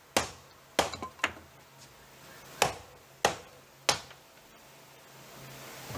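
Hammer striking and knocking loose the wooden framing at the bottom of an old window opening in a stud wall: seven sharp blows in two groups, four in quick succession and then three more a second or so apart.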